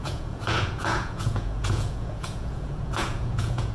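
Kitchen knife chopping garlic on a cutting board: a run of irregular sharp knocks, a few each second, the two loudest about a second in.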